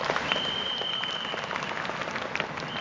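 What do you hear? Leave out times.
A whistle blown in five short, steady, high-pitched blasts, the fourth held longest, over a crowd clapping.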